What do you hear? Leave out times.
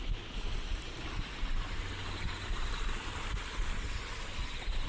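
Walking footsteps on a paved lane, with insects trilling in short pulses over a steady rushing hiss.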